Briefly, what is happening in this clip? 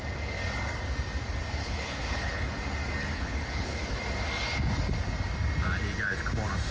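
Airliner jet engines at taxi power.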